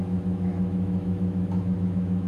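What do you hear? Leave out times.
Steady low mechanical hum with several pitches held together, unchanging throughout.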